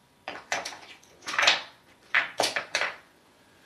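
Casino chips clacking as they are picked up, stacked and set down on a felt craps layout: several short, sharp clicks and brief rattles.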